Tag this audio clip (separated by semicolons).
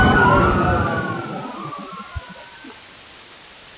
ambient; crash; foley; outdoor; window